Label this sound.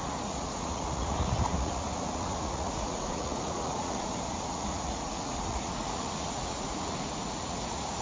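waterfowl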